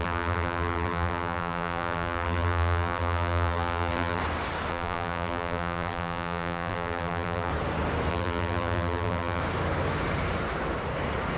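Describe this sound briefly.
Steady road traffic noise, with the low rumble of passing vehicles' engines swelling and easing.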